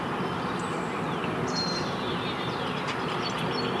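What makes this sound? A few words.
birds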